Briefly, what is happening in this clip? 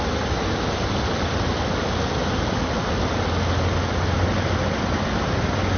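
Snowmelt creek water cascading over granite at the brink of a waterfall: a loud, steady rush of white water.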